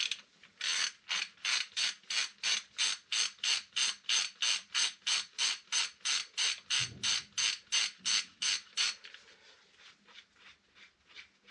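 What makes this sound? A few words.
ratchet wrench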